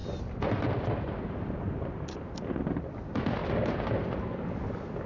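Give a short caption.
Fireworks display.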